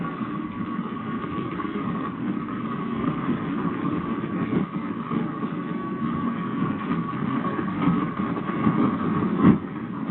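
Police car's engine and road noise heard from inside the cruiser through a dash camera's microphone, with a steady high whine over it. A sharp knock comes about nine seconds in, and another near the end as the noise dies down.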